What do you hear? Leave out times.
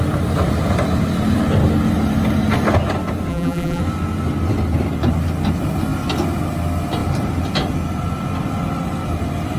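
Caterpillar 320C hydraulic excavators' six-cylinder diesel engines running steadily under digging load, with a few short knocks as the buckets work the soil.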